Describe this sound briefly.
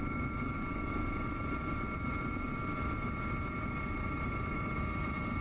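Helicopter cabin noise in flight: a loud, steady engine and rotor noise with a constant high-pitched whine layered over it.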